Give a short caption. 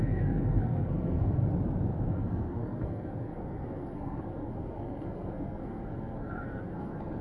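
Engine and road noise inside a moving car's cabin: a steady low rumble that grows louder and eases off again.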